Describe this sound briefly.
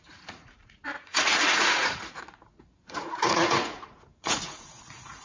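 Close-up handling of slime-filled rubber balloons being cut open with scissors, heard as scraping and rustling noise.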